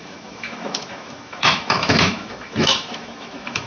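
Handling noise of test-lead plugs being moved and pushed into a breadboard and a wall socket: a scatter of short clicks and knocks, with three louder ones between about one and a half and three seconds in.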